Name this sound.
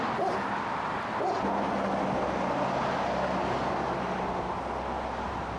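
dog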